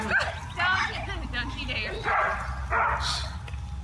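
Young children's high-pitched voices: short squeals and calls in separate bursts, the loudest pair right at the start and more about one, two and three seconds in.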